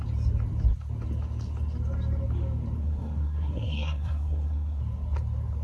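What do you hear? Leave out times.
Indistinct distant voices over a steady low rumble.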